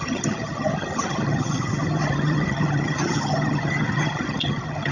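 Low, steady background rumble that swells a little in the middle, with a sharp click about four and a half seconds in.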